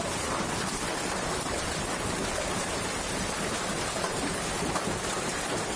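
Heavy rain with hail pelting down, a loud, steady hiss made of countless small impacts.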